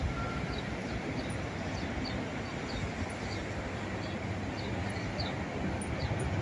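Steady low background hum with a small bird chirping over it, a short high call repeating about every half second.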